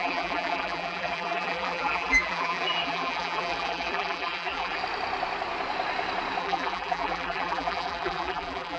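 MAN off-road trial truck's diesel engine running steadily under load as the truck crawls over a steep, tilted dirt section, with a single sharp knock about two seconds in.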